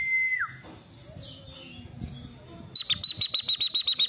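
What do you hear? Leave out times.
Caged Oriental magpie-robin singing.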